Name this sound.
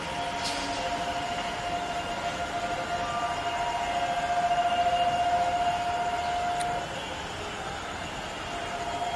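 train horn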